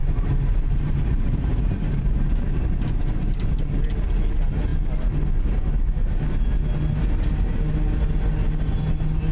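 Coal train's gondola cars rolling past close by: a steady, loud rumble of steel wheels on the rails.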